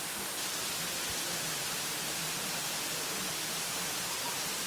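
Steady rushing hiss of a waterfall, water falling and spilling over rock.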